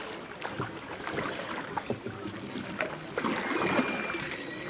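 Shikara boatmen's wooden paddles dipping and splashing in lake water, with scattered knocks.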